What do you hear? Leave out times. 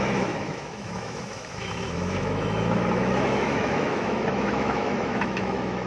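JCB backhoe loader's diesel engine running under load as the front bucket pushes soil.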